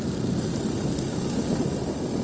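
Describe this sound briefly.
Steady wind rush and road noise from a motorcycle riding along at speed, the wind buffeting the microphone.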